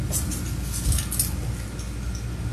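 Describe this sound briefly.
Wire cutters snipping artificial flower stems.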